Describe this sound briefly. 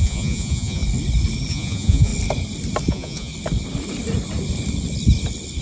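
Wood burning in a folding campfire pit, crackling with irregular sharp pops, over the steady high chirping of autumn night insects.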